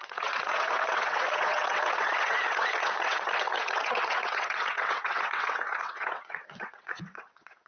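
Audience applauding at the end of a talk: many hands clapping in a dense, steady patter that thins out and dies away near the end.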